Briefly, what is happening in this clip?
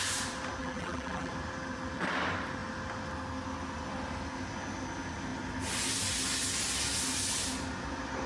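CNC lathe running as it turns a small metal part in its chuck: a steady machine hum.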